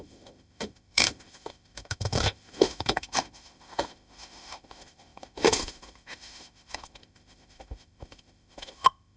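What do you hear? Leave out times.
Hard plastic clicks, taps and short scrapes as a polycarbonate U-channel joiner (Hikari KTP-910K) is worked onto the edge of a 4 mm corrugated plastic board and the board is handled.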